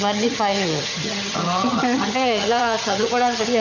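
Thinly sliced boneless chicken sizzling steadily as it fries in oil in a large pot, under women's conversation in Telugu.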